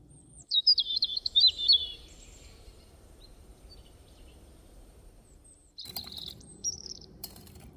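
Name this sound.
bird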